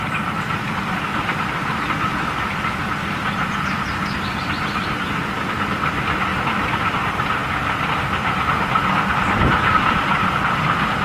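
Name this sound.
steam train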